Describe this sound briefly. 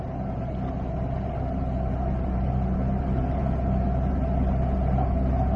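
Outboard motor of a MacGregor 26X sailboat running steadily under way, a constant engine hum.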